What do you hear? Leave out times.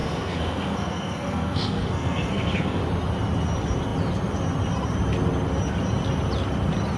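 Steady high-pitched insect drone with a few brief faint bird chirps.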